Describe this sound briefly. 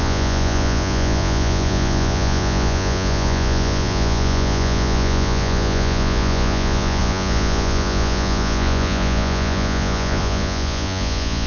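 Wood-Mizer LT15 Wide portable bandsaw mill running, its band blade sawing a thick board off an ash log. A steady engine hum with a dense sawing noise over it, the sound shifting slightly a few times as the cut goes on.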